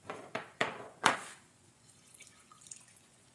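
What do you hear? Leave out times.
Glass bakeware clinking and knocking on the counter while pan drippings are poured from a glass baking dish into a small glass bowl.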